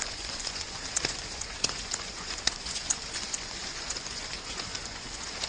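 Light rain pattering: scattered drops tick irregularly over a steady hiss.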